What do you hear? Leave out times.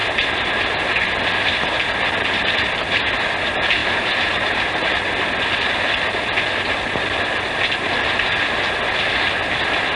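Steady heavy rain falling, an even hiss with no let-up.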